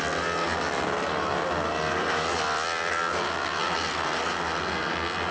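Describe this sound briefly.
Several kart cross buggy engines running hard on a dirt track, their pitch wavering up and down as the drivers accelerate and lift off through the turns.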